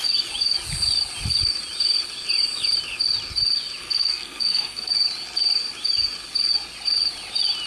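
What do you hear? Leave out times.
A cricket chirping steadily.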